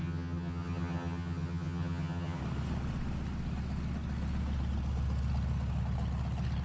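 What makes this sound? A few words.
aircraft engine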